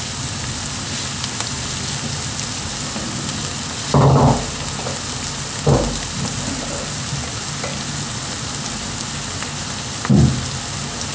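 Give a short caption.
Chopped onion sizzling gently in oil in a nonstick frying pan, being softened until translucent. A few short knocks and scrapes of a wooden spatula against the pan.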